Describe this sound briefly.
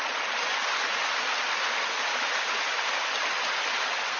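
Small, fast-flowing river rushing over rocks, with white water breaking: a steady rushing of water.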